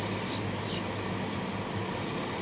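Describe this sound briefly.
Steady engine rumble of idling trucks, with a hum that holds one pitch, and a couple of faint clicks.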